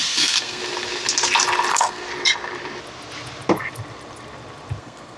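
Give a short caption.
Orange zest rasped off on a long rasp grater, in several runs of quick strokes.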